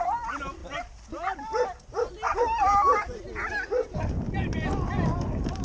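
Malinois x German Shepherd barking repeatedly in short, rising and falling calls. From about four seconds in, a steady low rumble of wind on the microphone takes over.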